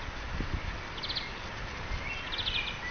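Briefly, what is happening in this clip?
Small birds chirping and calling over outdoor ambience.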